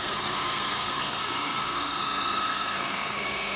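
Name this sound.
grinder and file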